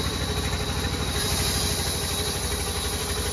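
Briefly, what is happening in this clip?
Log band sawmill running steadily, a continuous low drone from its drive and blade.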